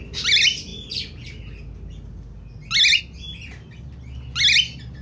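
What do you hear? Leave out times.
Cockatiel calling.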